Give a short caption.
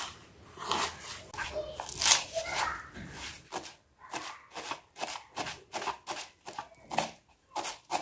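Kitchen knife chopping fresh coriander on a wooden cutting board.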